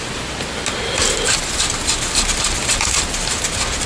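A few faint clicks and taps of small parts and a hex screwdriver being handled while screwing a suspension link onto a radio-controlled car's chassis.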